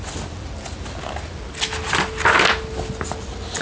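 A picture-book page being turned by hand: a short paper rustle about two seconds in, with a few soft clicks around it.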